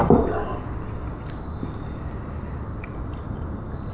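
A brief voiced exclamation and a sharp lip smack as a sip of beer is tasted, then faint room tone.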